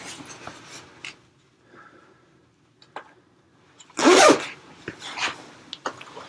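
A person's breath: short puffs of breathing, and one loud burst of breath about four seconds in.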